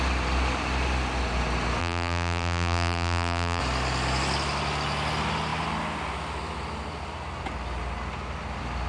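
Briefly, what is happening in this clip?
Classic John Deere 55-series tractors' six-cylinder diesel engines working steadily under load while pulling ploughs, their engine notes shifting slightly as the tractors move past.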